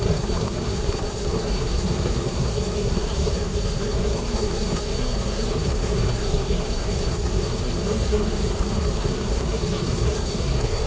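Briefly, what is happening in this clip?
Quadcopter's brushless motors and propellers buzzing loudly and steadily in flight, heard up close from the GoPro on the craft.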